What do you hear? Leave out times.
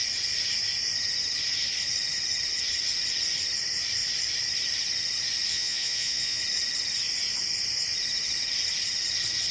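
A steady, high-pitched chorus of chirping insects, crickets by their sound, running on without a break.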